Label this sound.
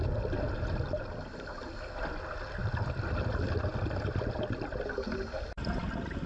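water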